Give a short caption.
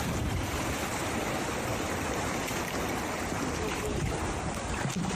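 Wind buffeting the microphone over lapping water.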